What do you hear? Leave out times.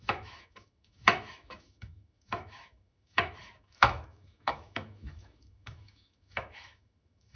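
Kitchen knife cutting raw chicken breast into cubes on a plastic cutting board.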